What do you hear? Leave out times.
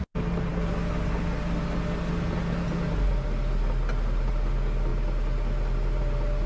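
Cat 316 excavator's diesel engine running steadily, heard from inside its cab as a constant low hum.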